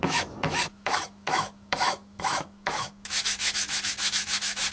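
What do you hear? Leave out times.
Abrasive pad rubbed by hand back and forth over a bicycle pedal block.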